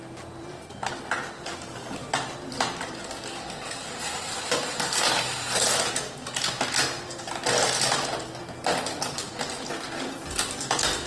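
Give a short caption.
Battery-powered toy fishing game running: its small motor whirs steadily as the pond turns the fish, with many sharp little plastic clicks and clacks of fish and rod throughout.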